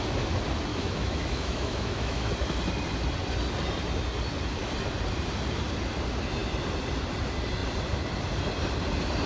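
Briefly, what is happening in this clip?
Autorack freight cars of a passing freight train rolling by, their steel wheels running over the rails with a steady, continuous noise.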